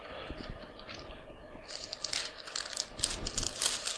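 Thin Bible pages being leafed through: a run of quick papery rustles and flicks that gets busier about two seconds in.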